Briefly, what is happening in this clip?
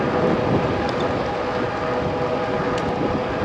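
RadRover fat-tire electric bike in motion: a steady rush of road and tyre noise with a held, even tone over it.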